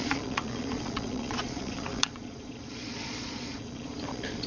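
Cat eating from a plastic bowl, lifting the food to its mouth with a paw: a few irregular small clicks and smacks, with one sharper click a little after two seconds in.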